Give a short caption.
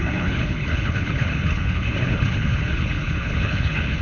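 Many motorcycle engines idling together, a steady low rumble with no revving.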